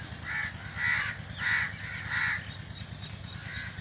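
A crow cawing: four caws a little over half a second apart, then another near the end.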